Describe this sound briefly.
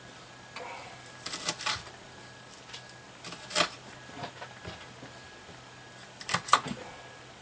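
Kitchen knife chopping an onion finely on a wooden cutting board.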